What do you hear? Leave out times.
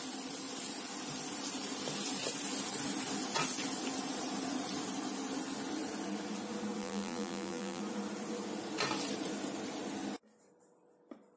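Chicken and bok choy sizzling in a wok, a steady loud hiss with a couple of sharp clanks from the spatula on the metal.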